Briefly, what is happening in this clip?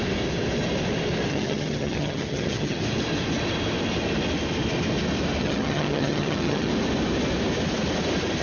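Freight cars rolling past close by: a steady, unbroken noise of steel wheels running on the rails.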